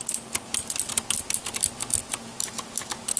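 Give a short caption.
Typing on Cherry MX Blue clicky mechanical keyboard switches fitted with blue O-rings that shorten the key travel.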